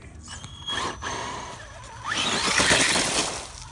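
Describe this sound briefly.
Radio-controlled rock crawler driving over loose dirt, its electric motor and gears whirring in several short bursts with faint steady whine between them.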